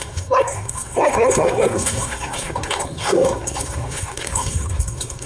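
Dogs barking in short bursts: one bark about half a second in, a quick run of barks about a second in, and a few more about three seconds in.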